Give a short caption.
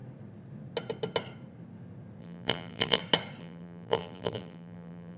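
Wire whisk knocking against a glass mixing bowl: short groups of sharp clinks with pauses between them.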